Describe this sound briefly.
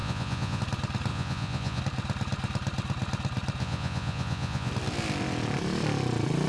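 1974 CCM 580's big single-cylinder four-stroke engine, built on a BSA B50, running on a stand with a steady pulsing beat, its revs briefly flared a few times.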